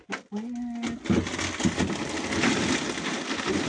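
An upright freezer door opening with a sharp knock about a second in, followed by about three seconds of continuous crinkling and rustling of plastic zip-top freezer bags as frozen produce is handled.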